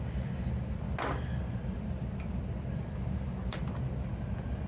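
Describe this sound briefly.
Three short sharp clicks over a steady low hum.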